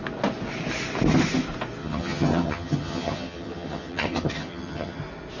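Handling noise from fitting a white plastic PVC union onto a brass pipe fitting by hand: a scattering of light clicks and knocks, a few louder ones about a second in and again about four seconds in.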